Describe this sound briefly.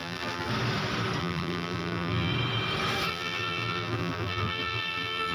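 Background road traffic running steadily.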